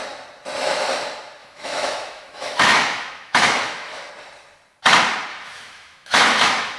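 Airsoft guns firing single shots: about eight sharp cracks at uneven intervals, each ringing on for about a second in a bare, echoing room.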